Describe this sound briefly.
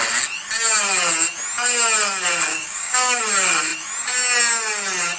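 Small battery-powered cutting tool grinding into a tin cat-food can.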